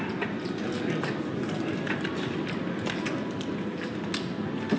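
Roulette chips clicking and clacking in short, irregular knocks as a dealer gathers and stacks them on the table, over a steady background hum of the room.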